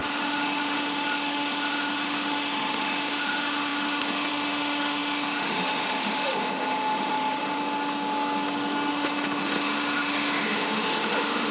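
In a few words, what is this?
power drill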